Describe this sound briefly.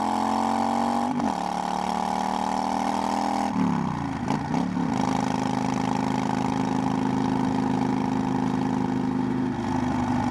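Kawasaki V-twin cruiser motorcycle engine accelerating through the gears.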